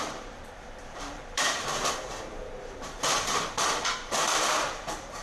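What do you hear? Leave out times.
Metal-framed glass door panel knocking and clattering against the door frame and tiles as it is manoeuvred into the doorway.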